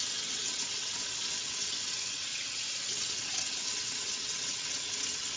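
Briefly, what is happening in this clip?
Bathroom sink tap running steadily while she washes her face.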